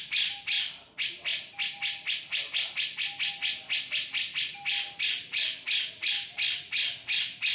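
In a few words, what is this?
bulbul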